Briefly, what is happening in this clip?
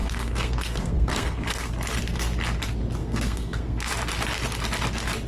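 Thin plastic bag crinkling and rustling in the hands as flour is poured from it into a clear plastic storage canister.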